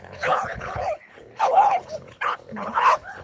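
French bulldog barking and yipping repeatedly at a hog, about six short barks spaced half a second to a second apart.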